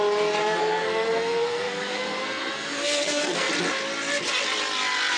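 McLaren Solus GT's Judd-derived 5.2-litre naturally aspirated V10 accelerating hard as the car passes and pulls away. The engine note rises steadily in pitch for about four seconds, then breaks up into a run of sharp cracks near the end.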